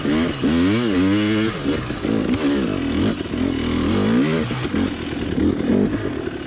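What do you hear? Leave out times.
Off-road dirt bike engine under throttle, revving up and down over and over.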